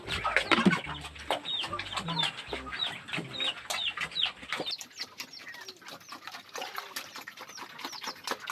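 Chickens feeding on grain, with many short falling chirps and clucks and a dense patter of pecking clicks. A brief hiss comes near the end.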